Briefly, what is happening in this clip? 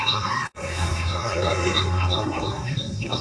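Outdoor ambience of chickens clucking and small birds chirping throughout.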